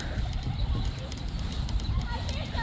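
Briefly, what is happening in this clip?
Wind rumbling on the microphone.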